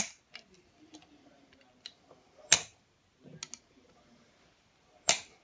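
Slip-joint (channel-lock) pliers clicking as they grip the cut dielectric on RG213 coax and are worked side to side: three sharp clicks about two and a half seconds apart, with fainter ticks in between.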